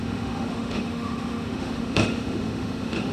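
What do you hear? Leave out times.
Dry-erase marker writing on a whiteboard: a series of short scratches and taps as letters are written.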